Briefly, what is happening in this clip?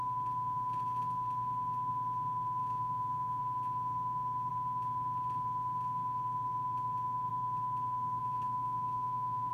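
A single steady pure tone, like a tape test tone, plays from the VHS tape through the TV speaker.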